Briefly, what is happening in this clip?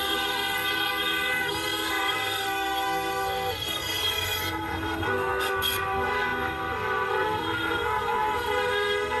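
Many vehicle horns sounding together and held on.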